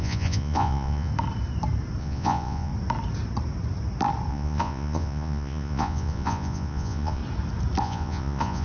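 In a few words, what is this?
animal call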